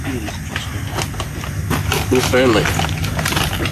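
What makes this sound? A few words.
voice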